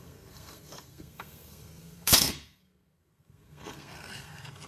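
Homemade compressed-air dart gun firing once: a sharp blast of released air about two seconds in, after which the sound drops out completely for about a second. Faint clicks and a shorter burst of noise follow near the end.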